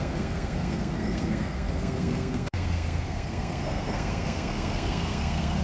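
Busy city street ambience: a steady wash of traffic noise that cuts out for an instant about halfway through.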